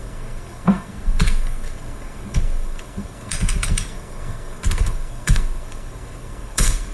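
Computer keyboard keys pressed one at a time: a handful of separate key clicks spread over several seconds, the loudest one near the end.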